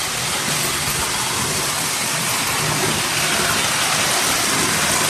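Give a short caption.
Postwar Lionel 736 Berkshire O-gauge model steam locomotives running on three-rail track: a steady mechanical rumble and rapid clatter of motors and wheels.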